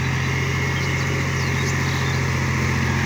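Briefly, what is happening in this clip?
John Deere 5045D tractor's three-cylinder diesel engine running steadily under load as it drives a rotavator through a flooded, muddy paddy field.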